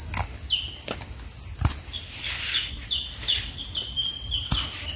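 Steady high-pitched drone of forest insects, with a run of short repeated chirps from about a second in and a few faint clicks.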